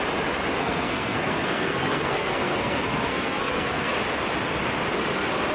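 Steady, even factory-floor noise of a truck assembly line, with conveyors and machinery running.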